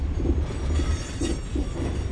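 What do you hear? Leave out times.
Inside a moving train car: the running gear rumbles steadily and low.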